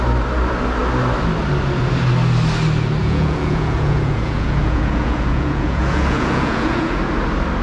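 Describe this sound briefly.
City street traffic: motor vehicles passing one after another.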